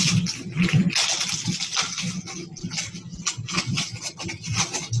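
Food packaging rustling and crinkling in irregular bursts as it is handled, dying away near the end.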